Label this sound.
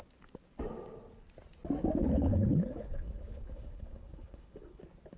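fish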